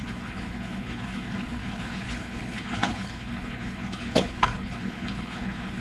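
A steady low hum, with three sharp clicks of a chef's knife knocking on a small cutting board as jalapeños are cut and seeded: one about two and a half seconds in and two close together about a second later.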